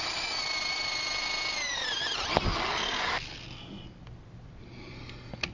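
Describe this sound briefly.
Power drill with a spade bit boring through a wooden plate.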